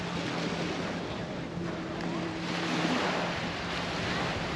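Surf washing onto a beach, with wind buffeting the microphone; the surf swells about three seconds in. A steady low hum runs underneath.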